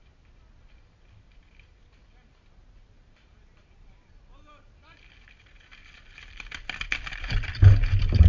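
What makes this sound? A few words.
fire pump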